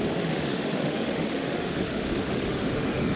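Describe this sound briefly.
Steady rush of ocean surf breaking on a beach.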